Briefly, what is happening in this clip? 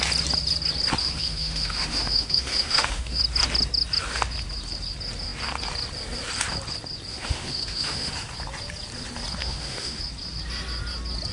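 A steady, high-pitched, fast-pulsing insect trill runs throughout.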